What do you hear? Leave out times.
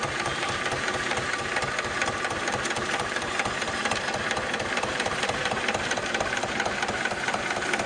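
Small farm tractor's diesel engine running steadily with a fast, even chugging as it pulls a disc harrow through tilled soil.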